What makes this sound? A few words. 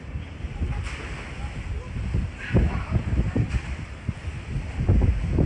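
wind noise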